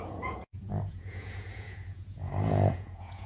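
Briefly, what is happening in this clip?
Sleeping Boston terrier snoring.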